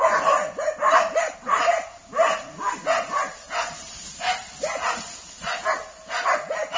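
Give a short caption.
Dogs barking in rapid, repeated volleys at a pair of water buffalo, with only short pauses.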